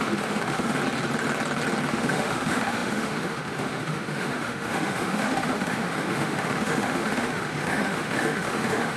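Tupperware Speedy Chef hand-cranked whisk being turned steadily, its gears and beaters giving a continuous whirring clatter as it whips egg whites into foam.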